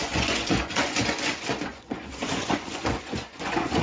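Plastic packaging and haul items rustling, crinkling and clicking as they are rummaged through, in a dense, irregular run of small crackles and taps.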